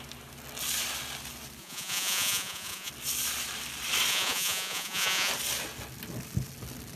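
Soap-soaked sponge squeezed repeatedly in a sink of sudsy water: wet squelching and crackling foam about once a second, with a low thump near the end.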